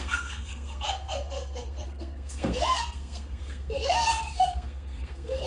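People laughing in several separate outbursts, with high, swooping pitch, over a low steady hum.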